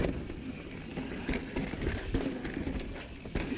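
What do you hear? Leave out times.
Mountain bike descending a rough dirt forest trail: continuous tyre noise on dirt with frequent rattling knocks as the bike goes over rocks and roots.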